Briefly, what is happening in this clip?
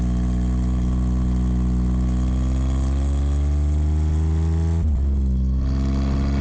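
Can-Am Spyder F3 Limited's Rotax 1330 three-cylinder engine, heard from right beside its catalytic-converter-delete exhaust. It rolls at low revs with a few short blips of the throttle.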